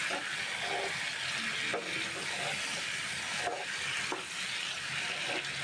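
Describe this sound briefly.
Stinging catfish pieces and chopped tomato sizzling steadily in a frying pan while a spatula turns them. A few short scrapes and knocks of the spatula against the pan come through the sizzle.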